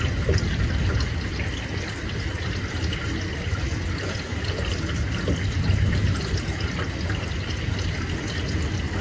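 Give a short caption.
Steady rain falling and dripping, with low rumbles of distant thunder that swell and fade a few times.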